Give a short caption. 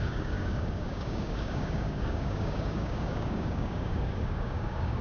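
Sodi RT8 rental kart's engine at race load, its pitch climbing and falling again and again as the kart accelerates and lifts through corners, over a heavy rushing noise.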